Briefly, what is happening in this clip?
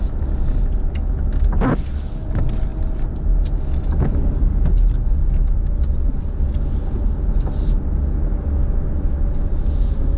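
Inside a car's cabin: steady engine and road rumble as the car rolls slowly in the rain, with scattered light taps of raindrops on the glass and roof.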